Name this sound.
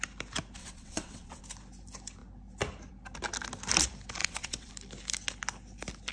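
booster pack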